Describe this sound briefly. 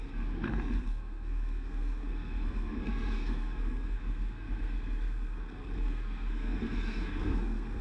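Steady low rumble of a Vauxhall Astra GTC hatchback driving along, engine and tyre noise heard from inside the cabin, with a few faint ticks.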